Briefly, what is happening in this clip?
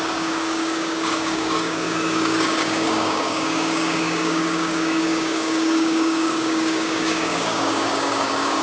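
Hoover Dial-A-Matic U6039 upright vacuum cleaner, a clean-air motor design, running continuously. Its hum holds steady over a rush of air.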